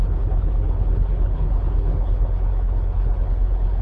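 Semi truck's diesel engine idling, a steady low rumble heard inside the cab.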